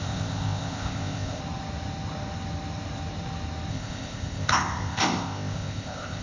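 Two sharp clanks of metal kitchenware, about half a second apart, some four and a half seconds in, over a steady low machine hum.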